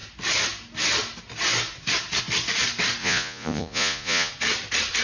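Hand wire brush scraping back and forth across carved foam board, lightly roughening the rock texture. The rasping strokes come about twice a second at first, then faster from about halfway.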